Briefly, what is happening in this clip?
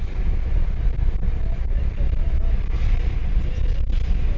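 Moving car's wind and road noise, a loud steady rumble buffeting the phone's microphone.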